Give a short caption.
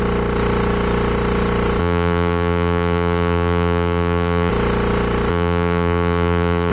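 Hatlapa W 220 piston air compressor running steadily under test: a loud, even mechanical clatter over a constant hum.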